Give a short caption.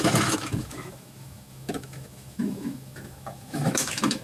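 Reverse vending machine taking plastic PET deposit bottles.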